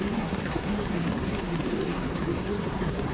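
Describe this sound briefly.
Yamaha RD350 (Rajdoot RD350 High Torque) air-cooled two-stroke twin running under way, heard from a motorcycle riding alongside and mixed with that bike's own engine and road noise. The exhaust note holds steady, its pitch drifting gently up and down with the throttle.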